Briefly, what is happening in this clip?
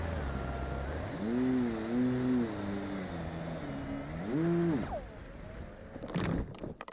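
Reptile Dragon FPV plane's electric motors and propellers whining, the pitch rising and falling several times with throttle changes over steady wind noise.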